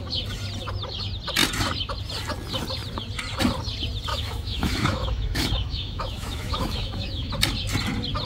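A shovel digging into rocky soil, with several sharp scrapes and knocks as the blade strikes stones. Chickens cluck and chirp throughout.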